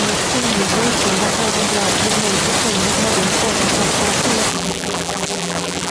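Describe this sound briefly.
Steady rain: an even hiss of falling rain that does not change. A faint voice runs low beneath it.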